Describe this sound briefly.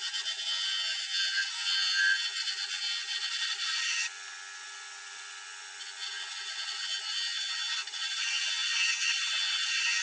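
Wood lathe spinning a celery wood pen blank while a hand-held turning tool cuts it: a loud, steady high hiss that eases off for a moment several times as the tool's pressure changes.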